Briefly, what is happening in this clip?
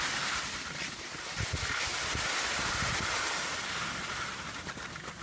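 Wind rushing over a phone's microphone.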